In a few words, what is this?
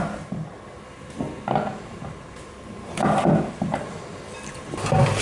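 knife chopping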